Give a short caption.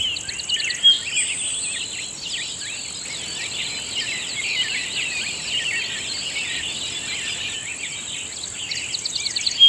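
Many small birds singing at once in a dense chorus of short chirps and trills over a steady high insect trill.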